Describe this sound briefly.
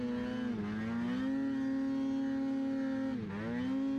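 Polaris RMK Khaos 155 snowmobile's two-stroke engine running at high revs, heard on board the moving sled.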